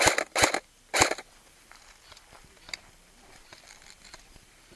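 Airsoft rifle firing four quick single shots in the first second and a half, each a short sharp crack, followed by faint scattered ticks and scuffs.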